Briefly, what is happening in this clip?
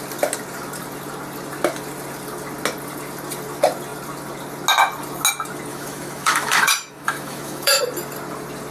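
Glass food-storage containers and their plastic lids knocking and clinking against each other and the table as they are handled and their protective plastic wrap is peeled off.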